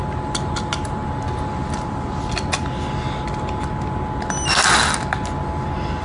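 Cordless drill giving one short spin of its bit against a Hot Wheels car's base rivet: a brief grinding whirr about four and a half seconds in, followed by a click, over a faint steady hum.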